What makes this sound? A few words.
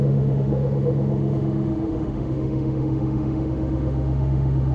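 car engine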